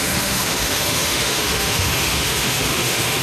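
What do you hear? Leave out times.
Man-made geyser erupting: a steady rushing hiss of a high jet of water and falling spray.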